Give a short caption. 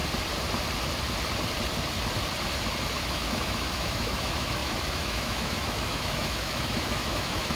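Small tiered rock waterfall spilling into a pond: a steady rush and splash of falling water.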